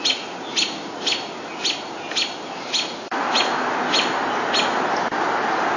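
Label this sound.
songbird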